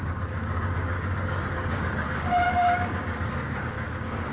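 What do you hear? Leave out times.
Passenger train coaches rolling past along the platform, a steady low rumble with fast rail clatter.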